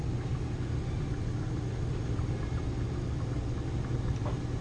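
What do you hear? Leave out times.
Short runs of rapid clicking as a plastic fitting on a PVC condensate drain connection is twisted by hand, over a steady low mechanical hum.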